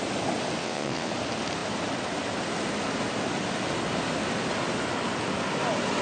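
Steady rushing and splashing of a large fountain's water jets, mixed with passing city traffic.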